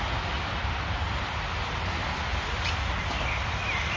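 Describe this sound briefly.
Steady rain falling on a garden, a constant hiss, with small birds chirping briefly now and then over a low steady rumble.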